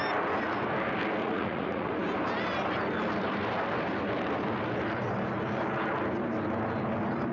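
Loud, steady jet engine noise from a pair of Sukhoi Su-35S fighters flying overhead.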